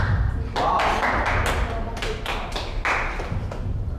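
Scattered hand claps from a small audience after a beatbox round, irregular and a few per second, mixed with crowd voices.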